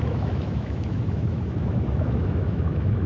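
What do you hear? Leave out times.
Ocean water noise, a steady deep rushing.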